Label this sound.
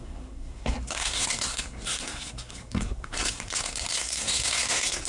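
plastic wrapper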